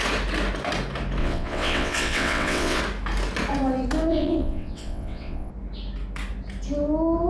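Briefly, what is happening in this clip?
A young girl's voice in short stretches, between clicks and rattles of small plastic dolls and dollhouse pieces being handled.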